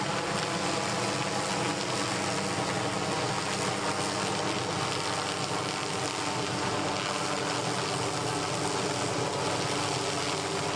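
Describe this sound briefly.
Light helicopter flying close overhead.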